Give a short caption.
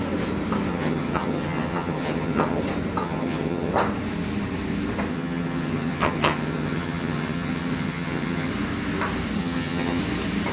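Metal ladle repeatedly clanking and scraping against a steel wok as chilli chicken is stir-fried over a high flame, with many irregular sharp knocks over a steady loud roar from the stove.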